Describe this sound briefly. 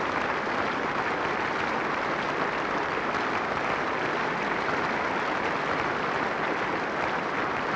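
Large audience applauding in a long, steady round of clapping.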